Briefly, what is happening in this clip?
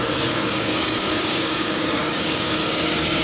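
Drum floor sander with a 24-grit drum cutting into warped mahogany deck boards: a steady, coarse grinding rasp over the machine's motor.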